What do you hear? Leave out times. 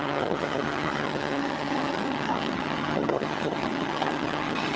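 Caterpillar 345CL excavator's diesel engine running steadily under hydraulic load, with occasional metal clanks from the bucket and machine.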